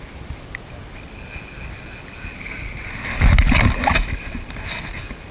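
Kayak hull and camera mount knocking and rumbling in a loud short cluster about three and a half seconds in as the kayak lurches, over faint water and wind noise.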